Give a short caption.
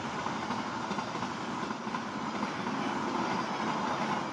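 A train passing on the track.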